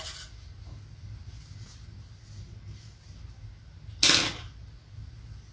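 A quiet room with two brief handling noises, short scuffs or rustles. The second, about four seconds in, is the louder and sharper of the two.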